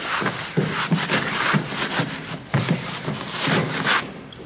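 Hands scraping and patting along a rough stone wall. The scrapes come irregularly, mixed with soft knocks, and the loudest scrape comes near the end.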